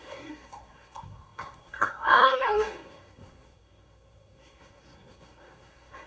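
A short wordless vocal cry, falling in pitch, about two seconds in, after a few light knocks.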